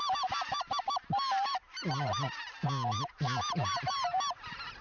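Canada geese honking: many short honks in quick, overlapping series, thinning out near the end.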